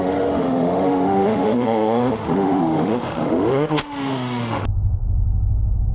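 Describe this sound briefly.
Husaberg dirt bike engine on the move, its pitch rising and falling again and again as the throttle is worked over rough ground.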